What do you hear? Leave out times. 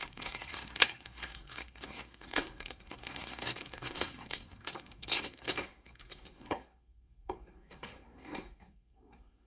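Clear plastic bags holding resin miniature parts crinkling in irregular bursts as hands tear them open and handle them.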